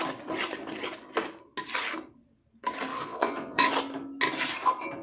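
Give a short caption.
Flat metal spatula scraping and stirring thick onion and ginger-garlic paste around a metal kadai as it fries.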